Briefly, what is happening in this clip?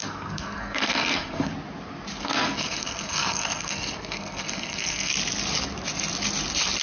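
Thin clear plastic zip bags crinkling in bursts as they are opened and unwrapped by hand, with a couple of sharp clicks of small parts being handled.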